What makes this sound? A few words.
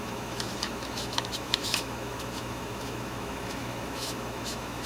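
plastic parts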